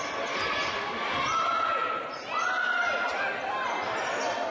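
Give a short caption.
Basketball game on a hardwood court: the ball bouncing and sneakers squeaking in short squeals, with voices shouting and echoing in the gym.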